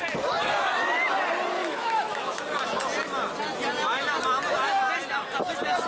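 Arena crowd at a cage fight, many spectators shouting and yelling over one another, with a few sharp impacts cutting through.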